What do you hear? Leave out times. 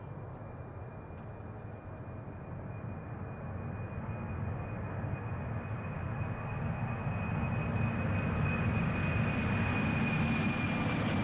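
Boeing 747-400's four turbofan engines at takeoff power, the jet roar growing louder as the airliner accelerates down the runway toward the listener.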